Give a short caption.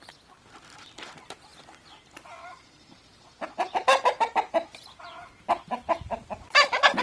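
Chickens clucking.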